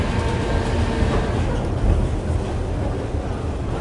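1890s carousel turning: a steady low mechanical rumble from the revolving platform and its drive.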